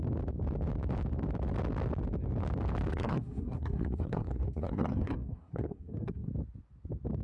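Wind buffeting the camera's microphone: a loud, rough rumble that eases off briefly about five and a half seconds in.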